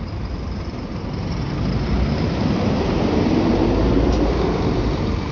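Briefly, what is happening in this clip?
Heavy road traffic over a level crossing: a diesel truck and a city bus drive across the rails close by.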